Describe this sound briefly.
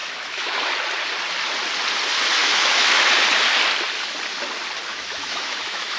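Baltic Sea waves breaking and washing on the beach.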